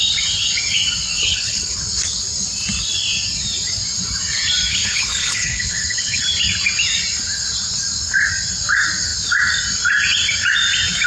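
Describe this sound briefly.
Forest ambience: insects buzzing steadily at a high pitch, with birds chirping now and then.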